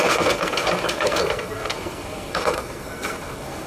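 Domestic sewing machine stitching a seam, its needle mechanism ticking rapidly, then slowing and stopping about two seconds in. A single sharp click follows a little later.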